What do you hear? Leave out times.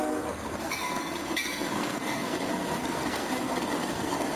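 Freight train diesel locomotives and cars rolling past on the rails.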